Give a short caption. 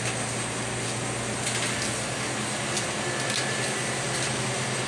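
Steady low hum and hiss of cooling machinery, refrigerated display coolers and air handling.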